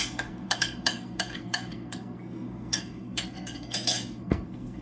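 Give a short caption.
A spoon clinking and scraping against bowls as chopped salsa is scraped out of one bowl into a steel mixing bowl: a quick, irregular string of sharp clinks.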